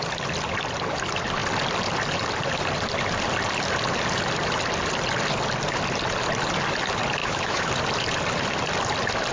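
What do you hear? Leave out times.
Aquarium water trickling and splashing steadily, with many small bubbling pops.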